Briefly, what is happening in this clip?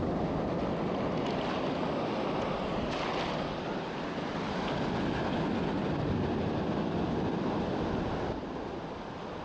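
Small surf breaking and washing up over the sand, swelling and easing, with wind buffeting the microphone.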